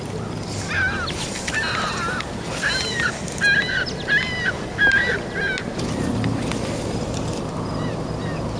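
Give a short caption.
Birds calling.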